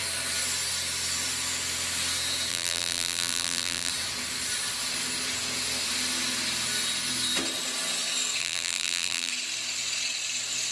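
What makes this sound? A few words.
cordless drill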